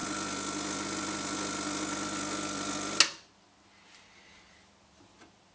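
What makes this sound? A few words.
espresso machine pump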